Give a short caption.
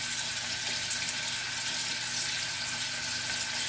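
Steady hiss of sliced carrots simmering in a stainless saucepan on an electric glass-top stove, with a faint steady hum underneath.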